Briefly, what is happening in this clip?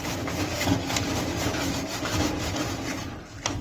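Steel-wool pad (Bombril) scrubbing greasy stove metal: an irregular rasping scrub that swells and eases in strokes.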